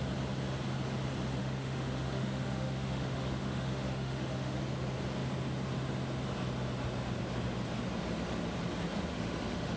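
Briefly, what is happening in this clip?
Cessna 152's four-cylinder Lycoming engine and propeller droning steadily inside the cabin on approach to land.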